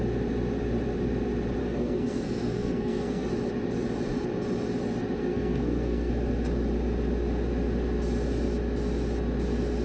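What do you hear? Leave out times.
Steady hum of a spray booth's exhaust fan, with repeated short hisses of an airbrush spraying paint onto a fishing lure.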